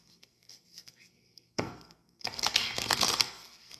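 Tarot cards being handled: a sharp knock about two seconds in, then about a second of rustling and slapping, and another knock near the end.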